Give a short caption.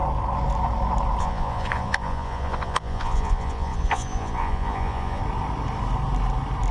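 A BMX bike rolling along pavement, heard from a camera mounted on it: a steady rumble with frequent sharp clicks and knocks as it goes over the paving and bumps.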